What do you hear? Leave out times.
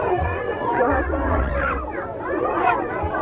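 A crowd of children chattering, many voices overlapping with no pause, no single voice standing out. A low rumble comes and goes underneath.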